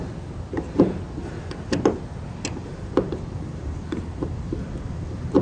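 Light scattered clicks and ticks of a screwdriver working the screws of a plastic Toyota Tacoma tail light lens, roughly one a second, over faint steady background noise.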